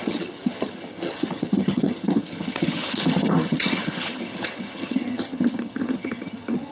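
Chihuahua puppy scuffling and wrestling with a leopard-print toy on a wood floor: a run of quick taps, knocks and rustling scuffles, busiest and loudest about one and a half to three and a half seconds in.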